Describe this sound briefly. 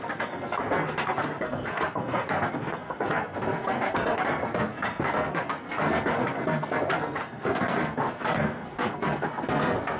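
Hailstones the size of chicken eggs pelting down: a dense, irregular run of thuds and taps over a constant rush of noise.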